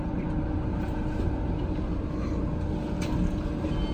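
Tama Toshi Monorail train standing at a station platform, a steady low rumble with a constant hum from its running onboard equipment. A single click sounds about three seconds in.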